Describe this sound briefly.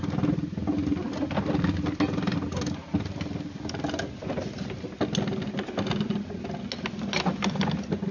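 Antique hand-operated wooden-tub washing machine being worked by its side lever, the iron linkage and gearing clattering and clicking irregularly.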